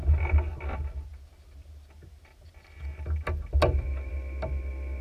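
Arctic Cat ATV engine running at idle with a low, uneven putter and a few sharp clicks about three and a half seconds in.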